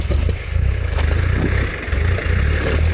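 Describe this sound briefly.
Land Rover Defender engine running low and uneven as the 4x4 crawls over loose rock. Scattered clicks and knocks of stones shifting are heard over it.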